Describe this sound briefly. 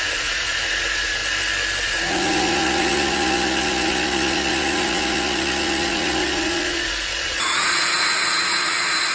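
Milling machine running.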